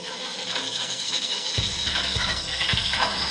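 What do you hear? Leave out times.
Spindle roughing gouge cutting a spinning cherry log on a wood lathe, a steady rushing cut as long shavings peel off.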